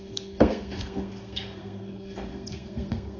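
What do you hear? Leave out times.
Fingers mixing and scooping wet rice and dal on a steel plate.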